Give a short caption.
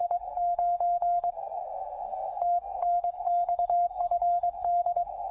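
Morse code tones from a Yaesu FT-818ND transceiver, a single pitch keyed in dits and dahs.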